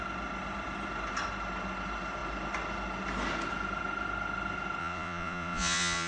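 Three-roll profile bending machine running as it rolls a metal tube into a ring: a steady motor hum with a high, even whine. Brief rushes of noise about three and a half and five and a half seconds in and a couple of sharp clicks come from the tube working through the rolls.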